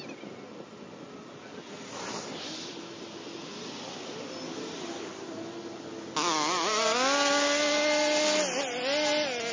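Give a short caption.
Two-stroke string trimmer cutting tall overgrown grass.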